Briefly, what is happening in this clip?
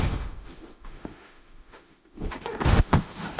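Thuds, knocks and clicks of bags and gear being loaded into a car.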